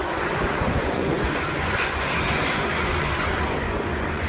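Steady road noise of a convoy of large buses driving along a highway: an even rumble and rush of engines and tyres.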